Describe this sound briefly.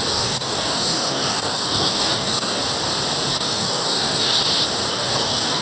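Upper-sideband audio from a software-defined radio receiver tuned to the MRC-100 satellite's 436.7 MHz downlink.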